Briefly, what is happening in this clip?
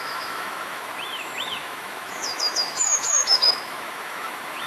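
Small songbirds singing.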